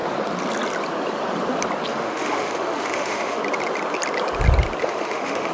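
Shallow creek water running steadily over riffles, with one dull low thump about four and a half seconds in.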